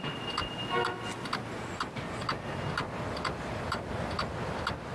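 Clockwork timer of a mechanical parking meter ticking steadily, about two ticks a second, with a thin high tone during the first second.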